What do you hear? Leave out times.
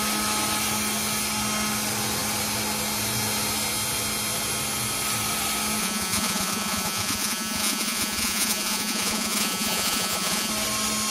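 CNC 3018 Pro's spindle motor running at a steady pitch while its engraving bit cuts letters into a plastic sheet.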